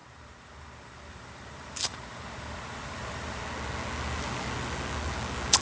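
A low rumble that grows steadily louder, with a single sharp click about two seconds in.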